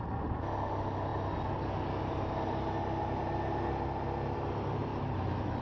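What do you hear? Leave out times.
ATV (quad bike) engine running as it is ridden, its pitch shifting several times with changes of speed, over a steady rushing noise.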